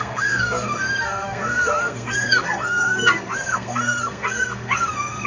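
Australian Shepherd puppy whining and crying in a quick run of short, high-pitched whines, about two or three a second.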